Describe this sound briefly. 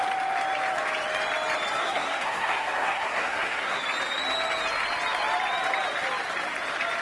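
A large golf gallery applauding steadily and without let-up, with scattered whoops and whistles rising above the clapping.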